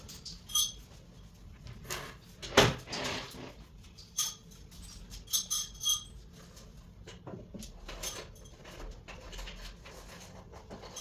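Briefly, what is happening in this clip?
Knocks and thumps of particleboard cabinet panels and rails being handled and set down.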